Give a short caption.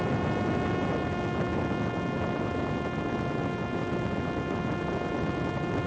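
Parrot Disco fixed-wing drone's electric motor and propeller whining at a steady pitch, heard on board in flight over a heavy rush of wind.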